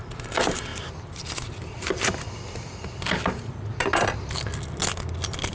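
Chef's knife knocking sharply on a wooden cutting board a few times as a shallot is cut and skinned, then fainter rustling as the shallot's papery skin is pulled off by hand.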